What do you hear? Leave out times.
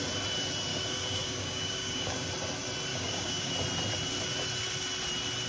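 Power drill spinning a flexible rotary cleaning rod inside a dryer vent duct, a steady mechanical running with a thin high whine.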